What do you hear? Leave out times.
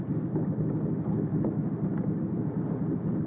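Steady low engine rumble with a few faint clicks.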